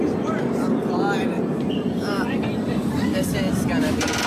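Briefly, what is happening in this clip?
Chatter of riders in a roller coaster loading station as they board.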